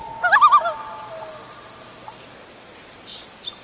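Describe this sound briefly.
Common loon calling across the water.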